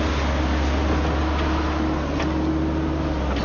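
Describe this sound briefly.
Caterpillar 312 tracked excavator's diesel engine running steadily under work, with a steady droning tone that wavers slightly in pitch and a couple of sharp knocks from the machine.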